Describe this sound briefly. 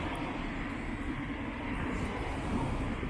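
City street traffic: cars passing close by on the road.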